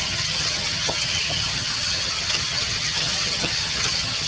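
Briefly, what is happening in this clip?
Steady outdoor forest ambience: an even hiss, strongest high up, over a low rumble, with a few faint scattered ticks.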